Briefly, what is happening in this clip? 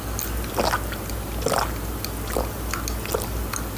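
Close-miked swallowing while drinking from a glass.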